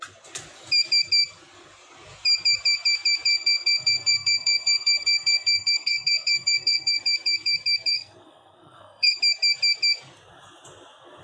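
Arduino flame-alarm buzzer beeping rapidly in a high tone, about five beeps a second: three beeps about half a second in, a long run of several seconds, then five more near the end. It sounds while a flame is at the IR flame sensor, the alarm signalling fire detected.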